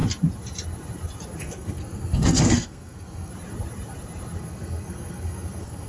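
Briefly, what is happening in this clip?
Steady low rumble of a parked truck's idling engine heard inside its cab.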